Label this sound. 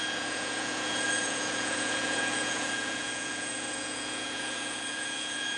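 table saw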